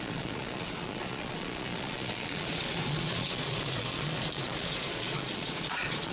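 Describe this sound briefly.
Breaded chicken nuggets deep-frying in a wok of hot oil, a steady sizzle.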